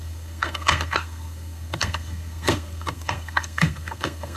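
LEGO Duplo plastic bricks clicking and knocking as they are handled and pressed together: a string of small, sharp, irregular clicks.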